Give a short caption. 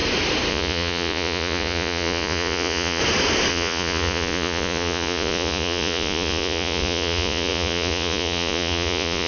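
Steady rush of a waterfall cascading over rocks: a constant, loud noise with a deep rumble underneath.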